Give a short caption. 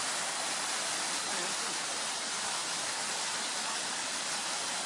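Clear, shallow stream rushing over rocks and stones.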